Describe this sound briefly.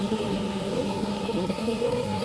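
Steady pink noise from the measurement software's signal generator, played through a Promax PL210AR line array loudspeaker to measure its frequency response.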